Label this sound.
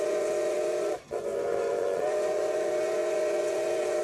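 steam whistle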